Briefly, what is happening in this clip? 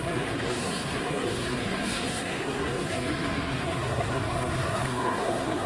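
Loaded grain hopper cars of a freight train rolling past close by with a loud, steady rumble of wheels on rail.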